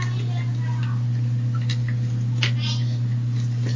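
A low, steady hum with a few faint clicks and light rustling as power-supply cables are handled over a motherboard.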